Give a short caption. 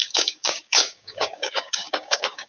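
Close-miked eating sounds: chewing and biting of curried chicken and rice.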